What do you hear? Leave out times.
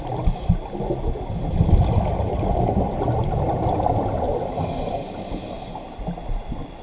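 Muffled underwater water noise, a dull low rushing and gurgling.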